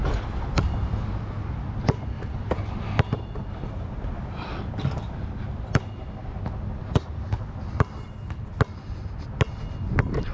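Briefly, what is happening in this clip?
Wind buffeting the head-mounted camera's microphone in a steady low rumble, with a Voit Super Dunk basketball bouncing on the hard outdoor court and striking the hoop in scattered sharp knocks.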